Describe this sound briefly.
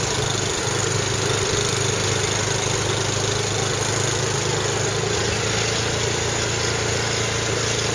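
Snowblower engine running steadily as the machine blows snow.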